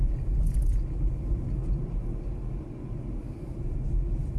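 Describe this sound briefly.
Steady low rumble of a Mazda 3 being driven: road and engine noise, with a few faint clicks.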